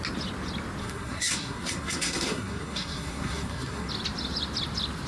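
Aviary's wire-mesh door being opened: a creak about a second in, then a few metal clicks of the latch and hinges. Faint budgie chirps follow.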